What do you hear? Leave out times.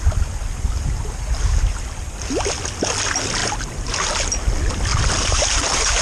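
Lake water lapping at a gravel shore.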